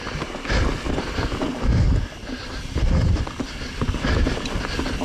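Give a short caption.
Mountain bike descending a loose dirt woodland trail: tyres rolling over dirt and leaves with a steady rushing noise, and frequent short thuds and rattles as the bike goes over bumps.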